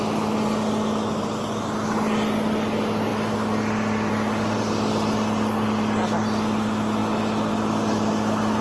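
Cold planer's diesel engine running steadily, a loud, even hum that holds one pitch throughout.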